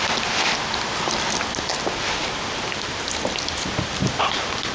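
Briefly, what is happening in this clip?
Shetland sheepdog gnawing a chew bone.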